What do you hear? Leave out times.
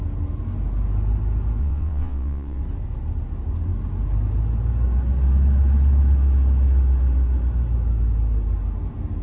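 Volvo B5LH hybrid double-decker bus's diesel engine heard from the upper deck.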